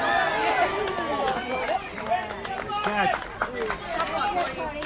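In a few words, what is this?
baseball bat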